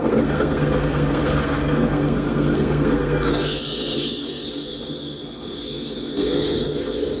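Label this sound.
drill press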